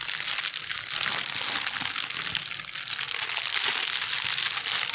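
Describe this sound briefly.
Thin plastic bags being crumpled and rustled continuously: a dense, uneven crinkling made of many fine crackles, high and hissy, swelling and easing a little from moment to moment.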